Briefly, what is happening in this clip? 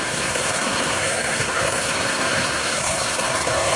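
Electric hand mixer running steadily at speed, its single beater churning thick pumpkin bread batter in a stainless steel bowl.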